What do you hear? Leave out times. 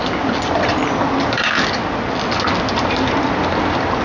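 A collie chewing raw rabbit meat and bone: scattered wet clicks and crunches of teeth.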